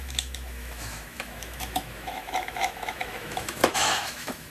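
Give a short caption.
Small clicks and taps as a 3D-printed plastic template following guide is seated in a Festool OF1010 router's base plate and screwed down with a screwdriver.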